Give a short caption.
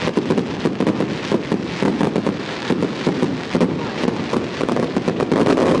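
Fireworks display.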